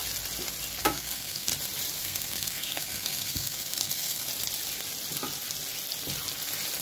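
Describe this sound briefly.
Chopped onion sizzling steadily in olive oil in a metal pan, being sautéed until soft.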